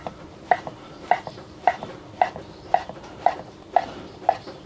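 Chef's knife chopping slices of smoked beef brisket into small cubes, the blade knocking on a wooden cutting board in an even rhythm of about two strokes a second.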